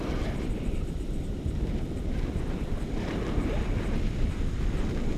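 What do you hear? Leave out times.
Rushing airflow buffeting the camera microphone during a tandem paraglider flight, swelling and fading in gusts.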